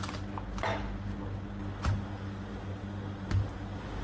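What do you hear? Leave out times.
Metal tube apple corer being pushed and twisted through an apple on a plastic cutting board: a series of sharp cracks and knocks.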